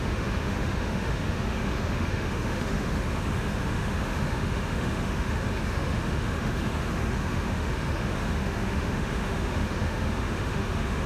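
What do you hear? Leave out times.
Steady drone of a 1961 Cessna 182's six-cylinder engine and propeller, with airflow noise, heard from inside the cabin while lined up on approach to a runway.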